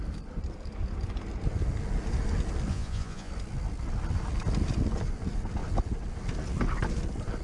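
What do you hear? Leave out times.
Wind rumbling on the microphone of a mountain bike descending dirt singletrack, with tyres crunching over dirt and rock and the bike rattling and knocking over bumps throughout.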